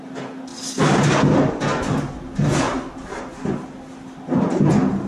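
Large aluminium sheet-metal body shell being shifted by hand, sliding and scraping against its frame in three bursts, the first and longest about a second in, over a steady low shop hum.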